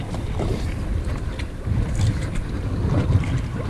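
Wind buffeting the microphone and water sloshing against a boat's hull as a steady low rumble, with a few faint clicks.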